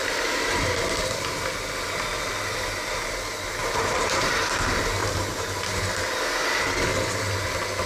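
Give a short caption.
Electric hand mixer running steadily.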